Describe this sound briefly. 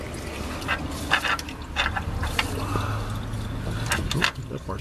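Scattered light clicks and taps of metal transmission parts being handled and worked by gloved hands, over a steady low hum.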